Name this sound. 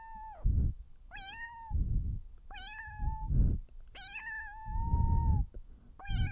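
cat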